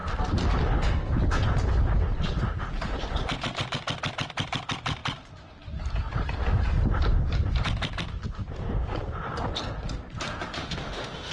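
Airsoft gun firing a rapid string of about a dozen shots, roughly six a second, each a sharp crack, with scattered single shots and low rumbling handling noise around it.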